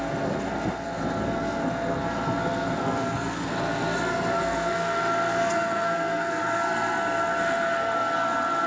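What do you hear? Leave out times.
Tractor engine running steadily while pulling a precision seed drill sowing faba beans, with a steady high whine over it, typical of the drill's vacuum fan.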